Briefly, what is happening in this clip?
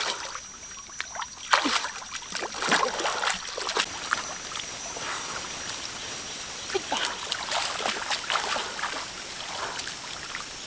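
Pond water sloshing and splashing in irregular bursts as a person wades neck-deep through lily pads, with small drips and plops.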